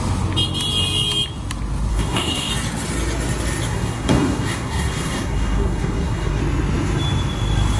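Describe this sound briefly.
Busy street traffic: engines running steadily, with short vehicle horn toots.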